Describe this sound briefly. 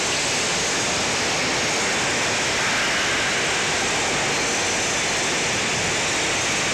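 Loud, steady machinery noise from a running tube mill line, with steel strip feeding over rollers into a spiral strip accumulator.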